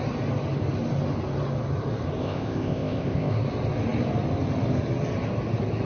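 A pack of dirt-track limited modified race cars running at speed around the oval, their V8 engines blending into one steady, loud din.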